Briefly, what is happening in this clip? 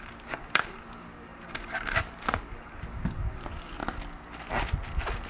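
Plastic parcel wrapping being handled: scattered crinkles, crackles and light knocks.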